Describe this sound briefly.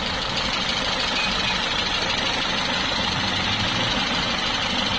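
Peugeot 206 petrol engine idling steadily with the bonnet open, heard close over the engine cover; it is a freshly fitted replacement engine.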